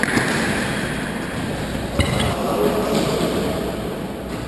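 A football being struck during an indoor five-a-side game: a sharp thud about a quarter second in and a louder one about two seconds in, echoing in a large sports hall.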